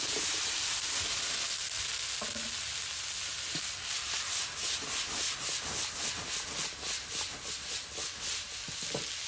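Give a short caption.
Food sizzling in hot oil in a carbon-steel wok over a wood fire.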